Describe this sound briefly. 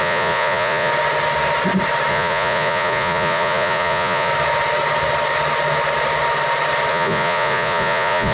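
Svarog REAL ARC-315 welding inverter running under a 200 A test load: a steady rush of cooling-fan air with a faint steady whine.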